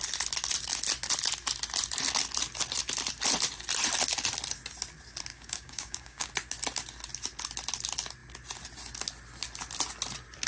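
Crinkly foil wrapper of a trading card pack being torn open and peeled back, dense crackling that is loudest about three seconds in, then the stack of cards slid out and handled with sparser light clicks.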